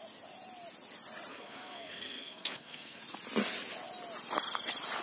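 Steady, high-pitched chorus of crickets and other insects, with faint short calls repeating every second or so. From about halfway in come a few rustling footsteps through grass and weeds.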